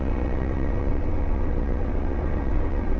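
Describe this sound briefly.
Steady low machinery hum of a ship's engine room with several constant tones, heard from inside the scavenge air receiver of the stopped main engine.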